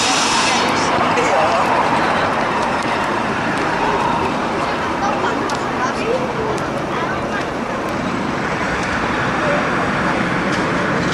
Tallinn, Mere puiestee - kids and workers
preschool kids play around Russian culture centre supervised by two kindergartners while workers repair the road. children, play, drill, Vene Kultuurikeskus